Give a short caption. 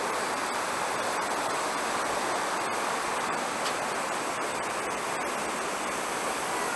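Waterfall and mountain stream rushing, a steady even noise without pauses.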